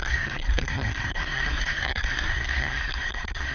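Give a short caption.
Riding a KTM 950 motorcycle: a steady rush of wind rumble over the onboard microphone, with the engine faintly rising in pitch now and then under it.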